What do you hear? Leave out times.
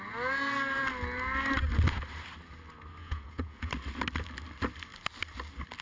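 Snowmobile engine revving high, its pitch rising and falling.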